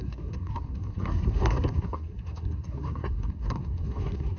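Inside a vehicle on the move: a steady low rumble of engine and road noise, with frequent short knocks and rattles over it.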